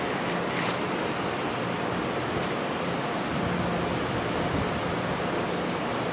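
Steady city street ambience: an even rushing noise with a faint low hum, and one sharp click about half a second in.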